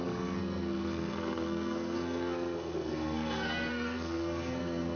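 Car engines running steadily at idle, their hum shifting in pitch now and then. A brief high-pitched call cuts through about three and a half seconds in.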